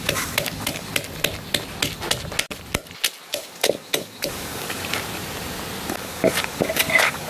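Rhythmic knocking on wood, about three strikes a second, in the way of food being pounded or chopped. The knocks stop about four and a half seconds in and start again near the end.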